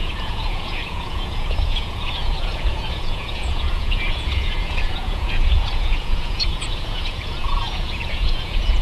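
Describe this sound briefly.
A large flock of distant birds calling, a dense overlapping chatter of many short high calls, with a low rumble underneath.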